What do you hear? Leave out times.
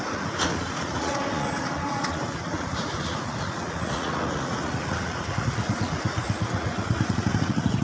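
Freight train of tank wagons crossing a rail bridge: steady rumble and clatter of wheels on the rails, with road traffic passing below.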